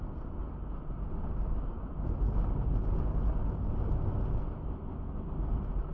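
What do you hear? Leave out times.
Steady low rumble of a vehicle on the move.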